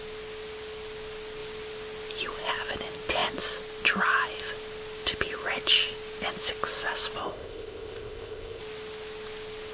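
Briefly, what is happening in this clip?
Steady hiss with a constant 432 Hz tone underneath, over which a voice whispers short affirmation phrases in three spells.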